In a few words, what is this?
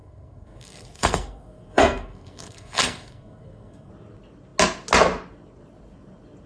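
vegetable peeler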